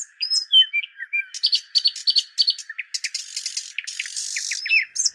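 Small songbirds chirping and twittering in many quick, high, repeated notes and short falling whistles, several birds at once.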